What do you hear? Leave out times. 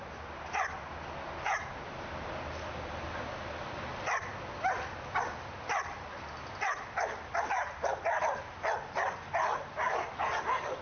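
Several Australian Shepherds barking in quick, repeated volleys.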